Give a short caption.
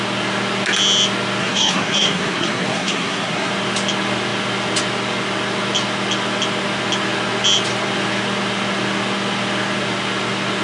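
TRS-80 Model 16B computer humming steadily from its cooling fan and power supply.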